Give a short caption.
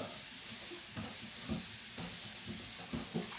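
Kitchen tap running in a steady hiss of water while a stainless steel mixing bowl is rinsed in the sink.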